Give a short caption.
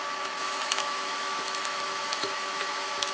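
A steady hum of several high and middle tones, with faint scattered clicks from a small precision screwdriver working the screws out of a laptop's plastic bottom panel.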